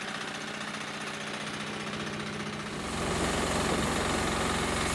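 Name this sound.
bandsaw mill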